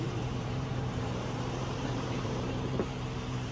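Steady low machine hum over a faint hiss, with one faint click a little after two and a half seconds in.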